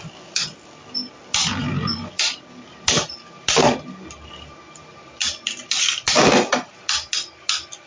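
Two Beyblade spinning tops clashing in a clear plastic stadium: an irregular string of sharp plastic clacks as they strike each other and the stadium wall, with a longer rattle about two seconds in and a quick cluster of hits past the middle.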